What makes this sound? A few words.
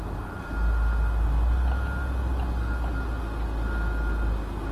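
vehicle engine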